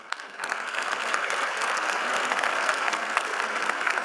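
Audience applauding, building up within the first second, then breaking off abruptly near the end.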